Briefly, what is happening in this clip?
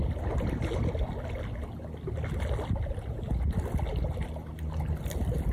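Wind buffeting the microphone in uneven gusts, a low rumbling noise, with faint lapping of water at the shore.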